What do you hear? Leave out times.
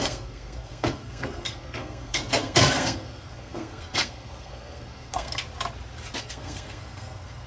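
Sheet-metal panels of a clothes dryer being handled and pulled apart: a series of separate clunks and rattles.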